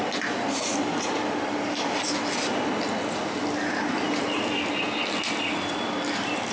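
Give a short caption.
Fingers picking through fried hilsa and mixing rice on a steel plate: soft wet squishing with scattered clicks.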